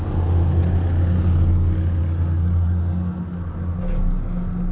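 Steady low hum inside a moving aerial cable-car cabin as it travels along the cable, with a deeper rumble near the end.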